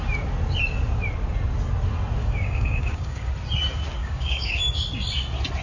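Small bird chirping in short, quick downward notes repeated every half second or so, with a busier run of higher chirps about three and a half to four and a half seconds in, over a steady low rumble.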